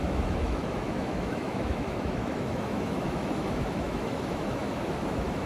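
Small sea waves washing gently over a shallow sandy shore, a steady, even hiss of surf.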